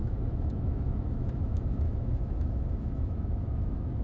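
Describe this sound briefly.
Cabin noise aboard an Airbus A350-900: a loud, steady low rumble with a thin whine that slowly falls in pitch.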